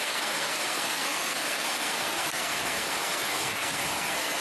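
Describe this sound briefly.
Steady, even outdoor hiss with no distinct source.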